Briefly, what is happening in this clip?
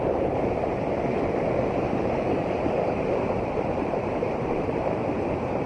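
Shallow rocky river rushing steadily over stones and small rapids.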